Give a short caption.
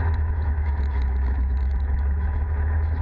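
Polaris RZR side-by-side's engine running at a steady cruise while driving, a loud, constant low drone with steady higher tones over it.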